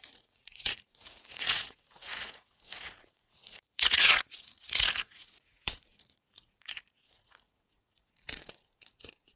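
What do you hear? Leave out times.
Hands squeezing and crumbling piles of shaved soap: irregular crisp crunching and crinkling.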